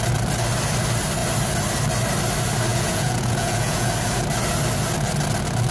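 Laser engraver running as it engraves wood: a steady mechanical hum from the machine and its fans.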